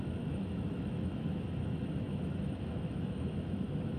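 Steady low roar of an Airbus A319 airliner in flight, heard inside the passenger cabin: engine and airflow noise through the fuselage.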